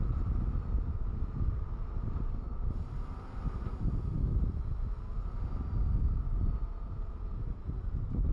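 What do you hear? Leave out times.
Hyundai Trago 25-tonne dump truck tipping its load.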